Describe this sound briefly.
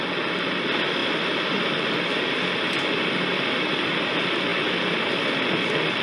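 Small hybrid rocket motor firing on a test stand: its exhaust gives a steady rushing hiss with a few sharp crackles.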